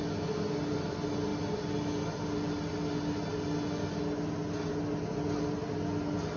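PMSK EA48-F-1328 CNC nesting router at work: the spindle machining a wood panel, together with the machine's vacuum and dust-collection blowers, making a steady loud mechanical noise with a steady hum.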